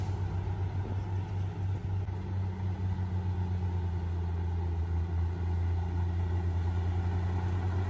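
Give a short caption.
Heavy diesel engines of a dump truck and a bulldozer running steadily with a deep low drone.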